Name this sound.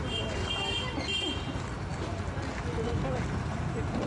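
traffic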